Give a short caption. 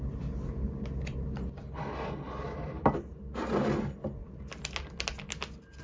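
Small objects being handled at close range: scattered clicks, taps and knocks.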